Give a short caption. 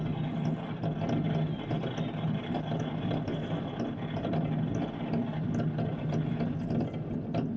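Dense, unbroken crackle of many firecrackers and fireworks going off across a city.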